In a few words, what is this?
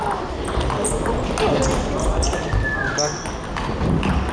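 table tennis ball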